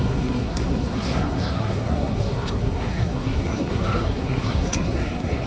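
Birds chirping in the background: short falling chirps, several each second, over a steady low background noise, with a few sharp clicks.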